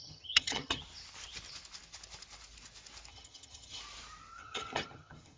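A disposable lighter being struck again and again inside an alcohol stove's windscreen: sharp clicks with faint quick ticks between them, while the ethanol burner fails to catch.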